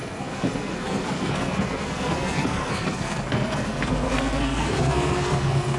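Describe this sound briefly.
Fishing boat's engine running.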